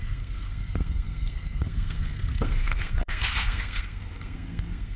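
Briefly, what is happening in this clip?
Polaris RZR side-by-side's engine running steadily at low revs, with wind on the microphone.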